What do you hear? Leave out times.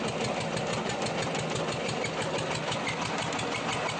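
Engine running steadily with a rapid, even beat while a steel wire rope hoists a tube-well pipe up out of the borehole.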